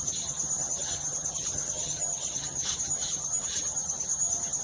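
A steady, high-pitched pulsing trill runs throughout in the background. Under it come faint, soft scratches of a plastic nail brush being stroked over a ball of cold-porcelain modelling clay to texture it.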